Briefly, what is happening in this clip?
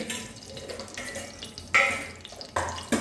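Hot oil in a kadhai sizzling quietly, with about six sharp spits and pops at irregular moments.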